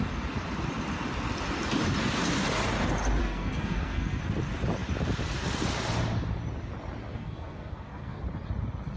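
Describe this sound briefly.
Road traffic passing close by.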